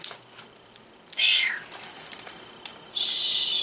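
A woman's long whispered "shhh" near the end, after a short whispered sound about one and a half seconds in. A book page is turned with a soft click just after the start.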